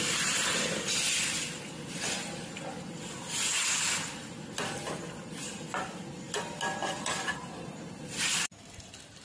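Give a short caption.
A metal ladle stirring coconut milk and green curry paste in a metal wok: swishing of the liquid with sharp clinks and knocks of the ladle against the wok.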